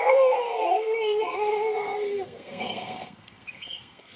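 Grey seal giving one long, wavering moan that slowly sinks in pitch and ends about two and a half seconds in. A short splash of water follows.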